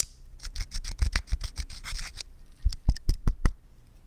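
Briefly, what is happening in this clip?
Pressed eyeshadow being scraped and crumbled out of the pans of a plastic palette with a thin pointed tool: runs of rapid scratching strokes with short pauses between them.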